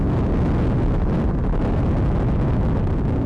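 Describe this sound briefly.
BMW HP2's two-cylinder boxer engine running as the bike rides along a rough lane.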